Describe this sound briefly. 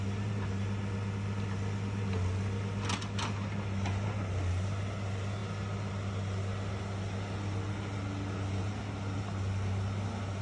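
Diesel engine of a Cat tracked log loader running steadily as the machine swings its boom and grapple.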